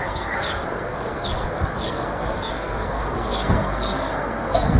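A bird repeating a short, high, falling chirp about every two-thirds of a second, over a steady low rumble of wind.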